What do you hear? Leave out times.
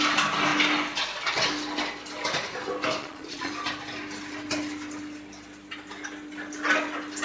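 Pallet wood chipper-shredder running.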